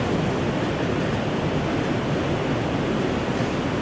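Steady, even hiss of room noise, with no distinct events.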